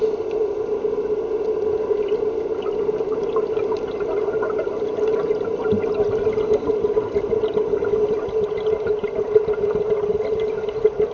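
Underwater ambience: a steady hum with scattered faint clicks and crackles.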